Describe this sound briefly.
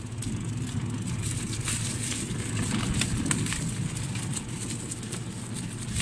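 Movement along a gritty, leaf-strewn boardwalk path: irregular crunches and clicks over a steady hiss, with a faint low hum underneath.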